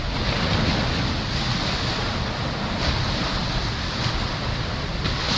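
Small waves washing onto a sandy beach, with wind buffeting the microphone as a steady low rumble. A short low thump comes near the end.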